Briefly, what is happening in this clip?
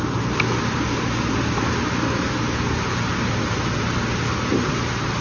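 Steady background hum and hiss with no distinct sounds standing out.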